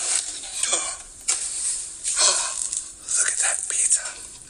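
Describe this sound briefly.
Cardboard pizza box being opened: a series of dry, hissy rustles and scrapes of the cardboard lid, about four in all.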